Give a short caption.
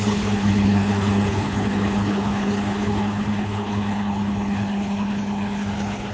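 Krone BiG M self-propelled mower running at a steady engine speed while mowing grass, a constant low hum.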